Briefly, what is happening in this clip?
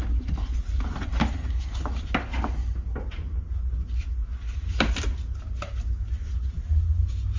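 Air box and air intake being fitted back onto a Yamaha Big Bear 350 ATV by hand: scattered knocks, clicks and rattles of parts being handled and pushed into place.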